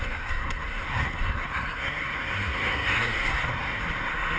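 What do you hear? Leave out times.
Steady wind rushing over the microphone of a camera on a moving touring bicycle, with a low road rumble underneath.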